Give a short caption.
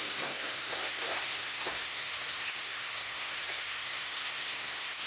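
Thin-sliced beef sizzling in oil in a frying pan, stirred with a wooden spatula that clicks against the pan.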